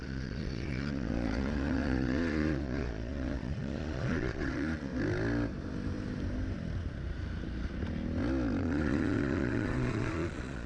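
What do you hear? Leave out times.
Race quad's engine heard close from on board, revving hard and shifting under racing load, its pitch climbing and dropping again and again through the gears.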